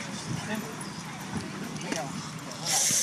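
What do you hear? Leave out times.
Dogs play-fighting.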